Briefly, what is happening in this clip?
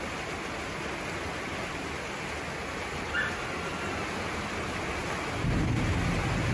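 Heavy rain falling steadily.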